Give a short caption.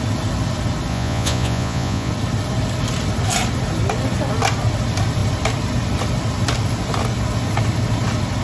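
Steady low mechanical hum under a stir-fry.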